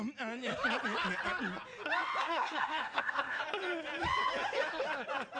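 A group of people laughing loudly together, several voices overlapping, with exclamations mixed into the laughter.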